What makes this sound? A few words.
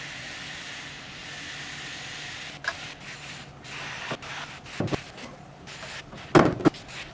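drill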